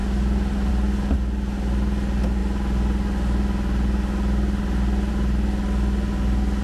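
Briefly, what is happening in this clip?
Dry media blast cabinet in use on an aluminium cylinder head.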